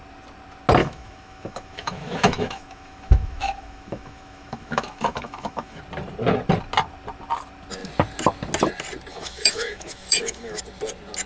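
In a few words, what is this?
kitchen containers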